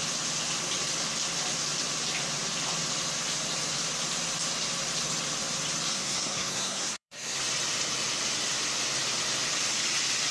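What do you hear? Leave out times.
Fire hose spraying a jet of water onto burnt walls: a steady, loud hiss and rush of water with a low steady hum underneath.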